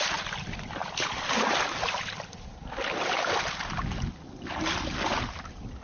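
Footsteps wading through shallow muddy water, splashing and sloshing at each step, about one step every second or so, the loudest a little over a second in.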